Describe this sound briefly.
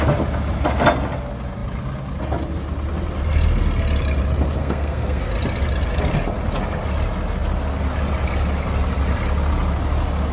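Heavy diesel engine of construction machinery, an excavator or dump truck, running under load with a strong low engine sound that swells and eases.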